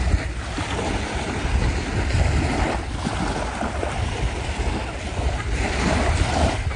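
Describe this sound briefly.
Wind blowing on the microphone over the steady wash of small waves on open water.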